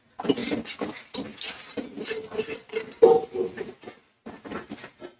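A spoon stirring watery beef curry in an aluminium pressure cooker, scraping and clinking against the pot in a quick, irregular run of short strokes.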